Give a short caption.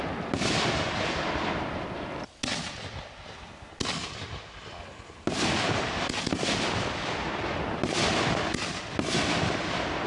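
Aerial fireworks bursting in rapid succession.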